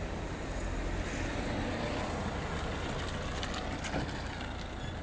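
A car driving over a railway level crossing towards the listener: faint engine and tyre noise over a steady outdoor hum.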